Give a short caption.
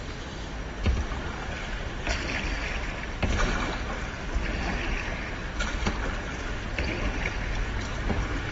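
Kayak paddle strokes dipping and splashing in calm river water, with small irregular splashes and clicks throughout over a steady low rumble.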